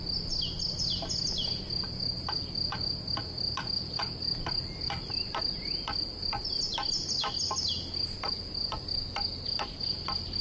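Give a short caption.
Insects chirring steadily at a high pitch.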